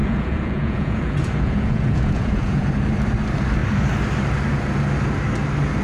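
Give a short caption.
Car driving at steady speed, heard from inside the cabin: a steady low engine hum over even tyre and road noise.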